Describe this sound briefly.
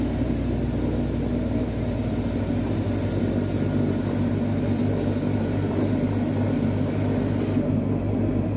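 Turboprop airliner's propeller engines running steadily, heard from inside the passenger cabin as a constant drone.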